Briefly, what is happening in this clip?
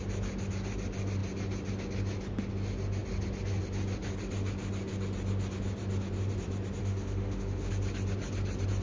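Colored pencil scratching on paper in rapid back-and-forth shading strokes, with a steady low hum underneath.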